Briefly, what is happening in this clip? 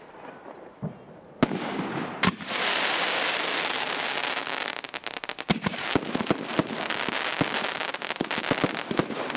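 Aerial fireworks display: a few separate sharp bangs.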